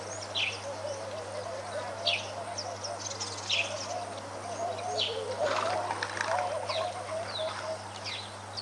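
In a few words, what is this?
elephant drinking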